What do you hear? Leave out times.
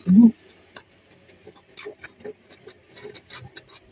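Close-miked eating sounds of a person chewing egg fried rice with a bitten fresh red chili.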